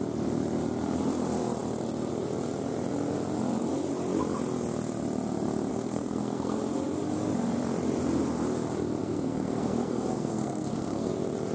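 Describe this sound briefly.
Several 5 hp Briggs & Stratton Raptor go-kart engines running in a race, their pitch rising and falling over and over as the karts lap the oval.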